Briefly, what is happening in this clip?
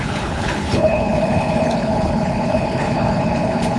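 ADT-B324 automatic sleeve placket folding machine with strong suction running: a steady machine noise.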